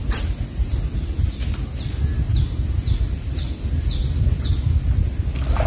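A bird calling a series of about eight short, falling chirps, roughly two a second, over faint low rumble and a steady high tone. A brief rustling noise comes near the end.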